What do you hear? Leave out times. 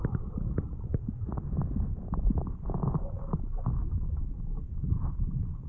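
Muffled underwater sound of river current, heard from inside a submerged camera housing: a steady low rumble with many small clicks and knocks running through it.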